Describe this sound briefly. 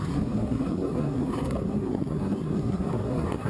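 Wind buffeting the microphone of a handlebar-mounted action camera on a moving bicycle, mixed with the rumble of city road and traffic noise.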